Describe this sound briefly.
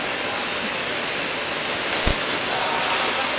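A steady rushing hiss throughout.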